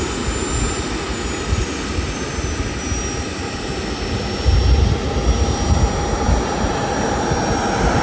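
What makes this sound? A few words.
model jet turbine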